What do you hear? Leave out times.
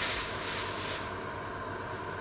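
A thin plastic bag crinkling and rustling as it is handled, in four spells with short pauses between them.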